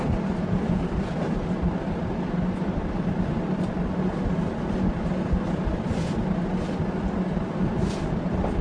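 A steady low drone or hum, like a fan or motor, that holds an even level throughout. A couple of brief soft rustles come about six and eight seconds in.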